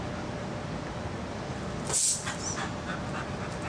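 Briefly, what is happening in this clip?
Bedlington terrier panting in quick, even breaths after chasing the ball.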